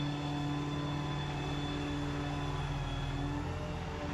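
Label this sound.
crane engine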